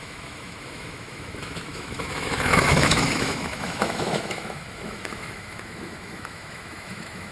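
Rushing wind on the microphone and riding noise from a camera carried on a fat bike, with a swell about two and a half to three and a half seconds in.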